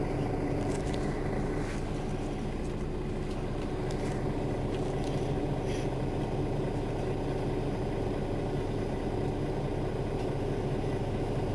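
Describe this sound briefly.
Mercedes-Benz Citaro city bus's diesel engine running steadily.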